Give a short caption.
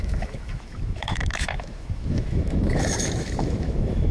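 Hooked largemouth bass thrashing and splashing at the water's surface beside the boat.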